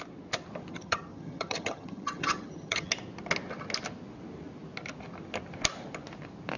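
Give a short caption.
Socket ratchet wrench clicking in short, irregular runs as the fuel pump's mounting nuts are tightened on an air-cooled diesel engine.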